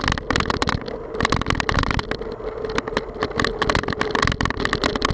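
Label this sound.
wind noise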